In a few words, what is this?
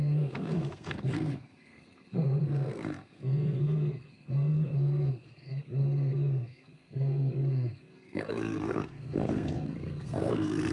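lion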